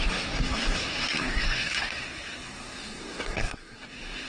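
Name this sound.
jet ski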